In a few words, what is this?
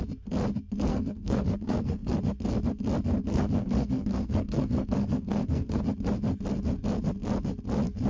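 mic scratching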